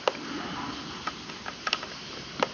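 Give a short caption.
About a dozen light, irregular clicks of buttons being pressed on a Godox LED light's control panel, some in quick pairs and runs, over faint room hiss.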